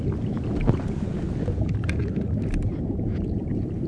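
Underwater ambience picked up by a submerged camera: a steady low rumble with scattered faint clicks and ticks, one slightly louder click about a second in.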